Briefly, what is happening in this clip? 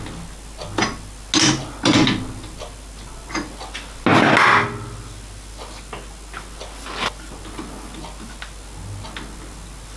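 Metal clicks and knocks from a lathe's three-jaw chuck being turned and tightened by hand.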